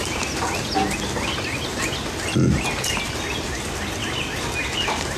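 A near-quiet pause broken by a man's brief 'hmm' about two and a half seconds in, with faint, scattered high chirps in the background.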